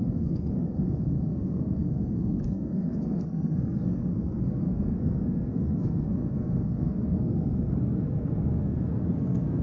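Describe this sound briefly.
Steady low rush of cabin noise inside an Embraer 145 in flight, from its rear-mounted turbofan engines and the airflow over the fuselage.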